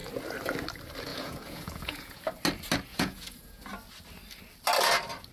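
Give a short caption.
A metal ladle clinks against a steel cooking pot as boiling rice is skimmed and stirred.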